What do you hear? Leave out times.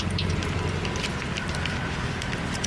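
Ghee squeezed from sachets into a hot iron kadai, giving scattered light crackles and ticks.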